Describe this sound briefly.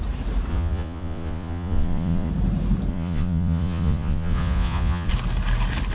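Someone eating fries in a car: small chewing clicks and food handling over the cabin's steady low rumble.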